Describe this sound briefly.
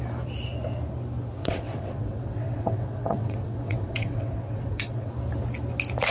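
Scattered sharp clicks and taps of small plastic pieces as a Hatchimals toy egg is cracked open along its seams and the little figurines are handled.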